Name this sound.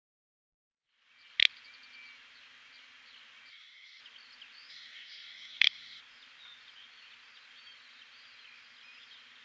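nature ambience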